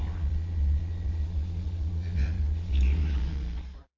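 Steady electrical mains hum from the church sound system, a loud low tone with fainter higher overtones, with a few faint murmurs over it; it fades out in the last half second.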